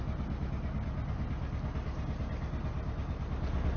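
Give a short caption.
A sailing yacht's inboard engine idling steadily with an even low beat while the boat lies alongside a harbour wall.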